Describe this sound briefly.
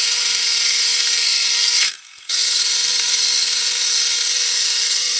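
Benchtop drill press running steadily, its motor whine under a strong high hiss, as a small twist bit drills a hole in a small metal bracket.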